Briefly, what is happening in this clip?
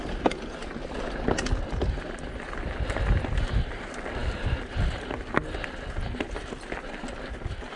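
Mountain bike ridden over rocky, gravelly trail: the tyres crunch on loose stones and the bike rattles, with frequent sharp knocks.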